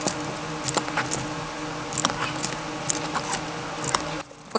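Pencil scratching along a steel ruler on paper as lines are drawn, with light clicks and taps of the ruler and pencil being set down and moved, over a steady low hum that cuts off near the end.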